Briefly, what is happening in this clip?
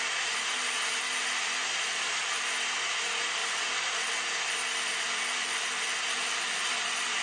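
Electric countertop blender pureeing apple and pear with a little water.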